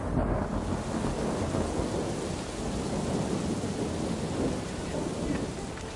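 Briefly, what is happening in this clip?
Heavy-weather storm noise aboard a small sailboat: wind and sea rushing and rumbling, with wind buffeting the microphone.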